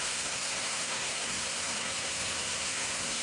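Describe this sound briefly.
Tandem band sawmill and its log carriage running: a loud, steady hiss-like machine noise.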